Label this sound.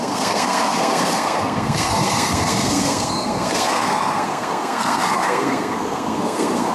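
wind and waves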